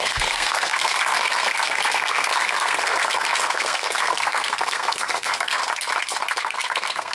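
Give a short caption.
Audience applauding.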